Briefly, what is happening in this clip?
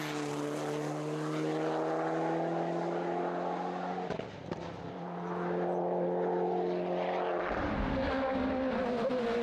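Hill climb race car engines at full throttle, several cars in turn: the revs climb, drop sharply at each gear change and climb again, with a couple of brief lifts off the throttle.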